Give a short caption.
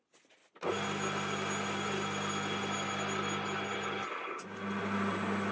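Mini lathe running with a steady motor hum while a twist drill cuts into a spinning brass workpiece.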